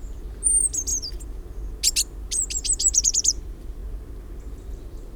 Luttons, UK - blue tit foraging ...
Blue tit foraging ...variety of calls in a variety of pitches ... bird calls from great tit ... blackbird ... wood pigeon ... lavalier mics in parabolic ... background noise ... including a bird scarer ...
Malton, UK, 27 January 2017, ~09:00